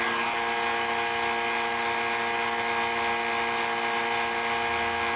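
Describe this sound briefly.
Small electric vacuum pump running steadily, its motor holding a constant hum and whine as it draws warm motor oil up into the extraction chamber.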